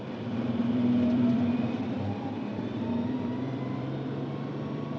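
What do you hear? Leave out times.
Street traffic: car engines running.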